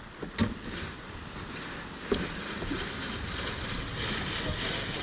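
Wind and water rushing past a J/111 racing yacht under sail, a steady noisy rush with a couple of knocks in the first half. A thin, steady high-pitched whine sits over it from about a second in.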